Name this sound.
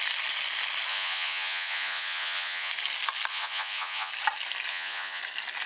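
frying food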